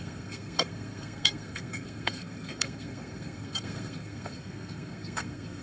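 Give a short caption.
Steady low hum of a Cosori dual-basket air fryer's fan running through its preheat, with a few sharp clinks of a metal spoon against a bowl while chicken pieces are stirred.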